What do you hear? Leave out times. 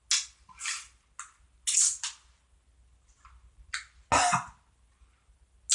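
A man's short, sharp breaths and hisses through the mouth, about nine of them.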